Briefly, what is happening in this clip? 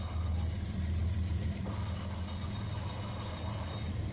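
Freight diesel locomotive engine rumbling low and steady as the train approaches, with a hiss above it that jumps up and down in level a few times.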